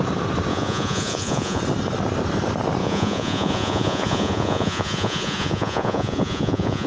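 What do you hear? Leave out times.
Steady road and wind noise from riding in an open electric rickshaw.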